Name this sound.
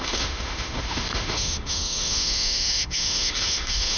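spray can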